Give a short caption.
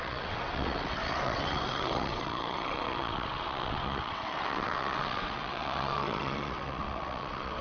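Road traffic heard from a moving bicycle: steady wind and road noise.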